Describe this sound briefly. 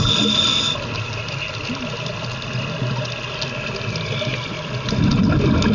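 Scuba diver's regulator breathing underwater: five breaths at irregular intervals, each a short hiss of inhaled air and a rush of exhaled bubbles.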